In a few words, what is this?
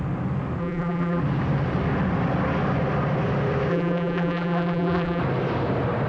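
train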